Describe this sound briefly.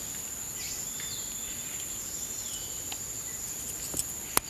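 A steady high-pitched insect drone with short falling bird-like chirps. Scattered sharp clicks and quick clusters of taps come from a knife blade working against a plastic landmine's casing and pressure cap.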